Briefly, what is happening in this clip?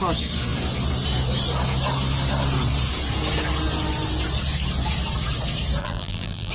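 Steady running and splashing water in a kitchen basin.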